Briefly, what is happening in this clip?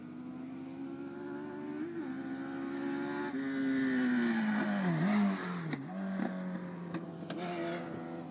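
Legend race cars, driven by Yamaha motorcycle engines, running at high revs as they pass close by. Engine pitch drops sharply as each car goes past.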